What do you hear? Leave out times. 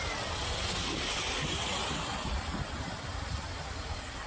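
Outdoor background noise: wind rumbling and buffeting on the microphone over a steady hiss.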